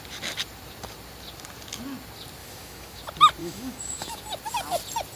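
A dog whining and yelping in a string of short rising-and-falling cries. The sharpest and loudest yelp comes about three seconds in, with smaller whines after it. A few light clicks of a knife cutting passion fruit come near the start.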